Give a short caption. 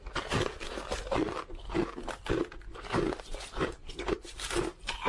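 Close-miked crunching and chewing of soft, crunchy shaved ice, a dense run of rapid crunches under a steady low hum.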